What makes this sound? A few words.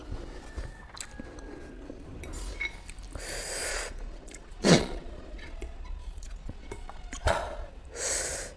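noodle slurping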